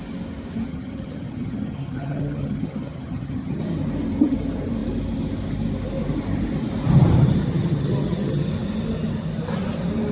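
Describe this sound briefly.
Spiral duct forming machine running steadily, rolling and seaming galvanized steel strip into spiral duct.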